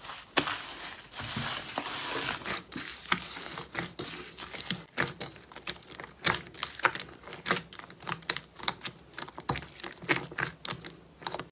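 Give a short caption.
Hands squeezing and kneading slime in a glass bowl.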